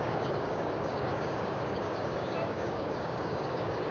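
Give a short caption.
Distant jet noise from a Boeing 747-8F's four General Electric GEnx-2B turbofans as the freighter rolls out after touchdown.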